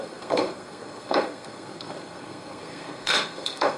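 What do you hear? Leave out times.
Hard plastic clicks and knocks from the back panel and stand mount of an LCD monitor being handled: a few scattered taps.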